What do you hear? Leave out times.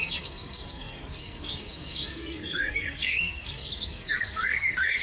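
Birdsong: several small birds chirping and singing at once, with quick falling whistled notes and fast high trills overlapping throughout.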